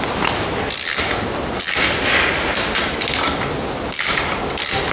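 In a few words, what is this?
ratchet wrench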